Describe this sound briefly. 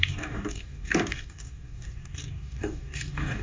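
Soup broth with chopped vegetables sloshing and splashing in a stainless steel pot as it is stirred with a wooden-handled spatula, in irregular strokes.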